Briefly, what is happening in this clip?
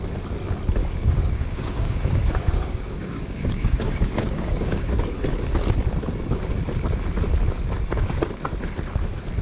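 Wind buffeting the microphone of a riding camera over a mountain bike rattling down a rocky trail, with scattered clacks and knocks from the tyres and frame hitting stones.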